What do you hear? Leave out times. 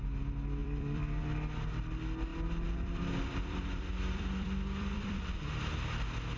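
Mazda Miata race car's four-cylinder engine running hard on track. The pitch climbs steadily under acceleration and drops several times at gear changes and braking.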